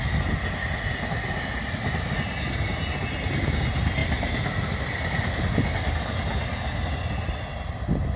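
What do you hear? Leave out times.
Container freight train rolling past, its wagons rumbling steadily along the rails.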